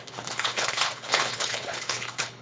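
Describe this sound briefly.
Foil booster-pack wrapper of a trading card pack crinkling as it is handled and torn open.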